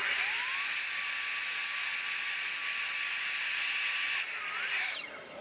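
Evolution F255SMS sliding mitre saw started up. Its multi-material blade spins up with a rising whine and cuts through a plastic kitchen skirting strip under a loud steady hiss. About four and a half seconds in the trigger is let go, and the whine falls away as the blade winds down.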